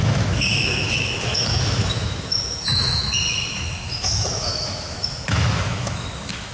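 Basketball game play on a gym floor: the ball bouncing with sharp thuds, and a run of short, high sneaker squeaks in the middle.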